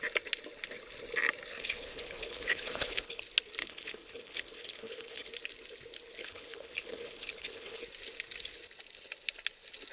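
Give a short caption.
Underwater sound from a snorkeller's camera.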